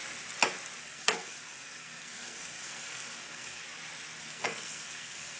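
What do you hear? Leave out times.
Summer squash wedges sizzling steadily as they fry in oil in a nonstick pan. Sharp knocks and clinks from the wooden spatula and the glass pan lid come and go.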